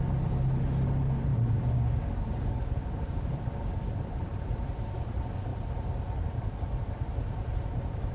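Low engine hum that dies away about two seconds in, leaving a steady outdoor background with a few faint, high bird chirps.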